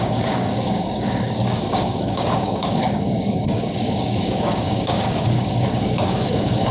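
Chopped spring onion bhaji being stirred in a black kadhai with a wooden spatula: a soft, steady sizzle with occasional scrapes and taps of the spatula against the pan, and one louder knock a little past halfway.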